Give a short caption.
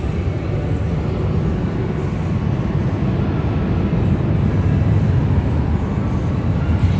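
Steady low rumble of an indoor amusement park, with indistinct voices in the background.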